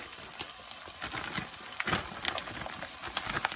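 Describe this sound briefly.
A few scattered clicks.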